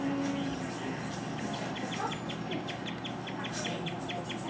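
Guinea pig chirping: a long run of short, high, bird-like chirps repeated evenly at about four to five a second.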